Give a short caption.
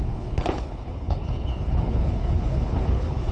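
Nagaoka aerial firework shells bursting in a series of sharp bangs.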